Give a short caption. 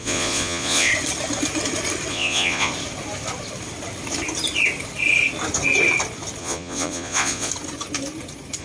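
A flock of feral pigeons flapping their wings as they jostle and take off from the ground, many short wingbeats throughout. Clusters of short high chirping bird calls come and go over it.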